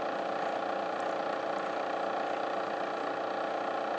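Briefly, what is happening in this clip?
CNC milling machine running steadily as a number 8 center drill turns at about 200 RPM and feeds slowly into the workpiece: a steady hum of several tones that holds unchanged throughout.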